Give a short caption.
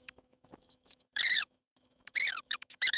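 Squeaky toy squeaking over and over in short, high-pitched squeaks, coming in irregular clusters with brief pauses between them.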